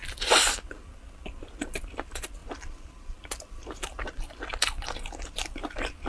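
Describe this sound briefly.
Close-miked biting and chewing of a crispy-crusted stuffed bun: repeated irregular crunches with wet mouth sounds.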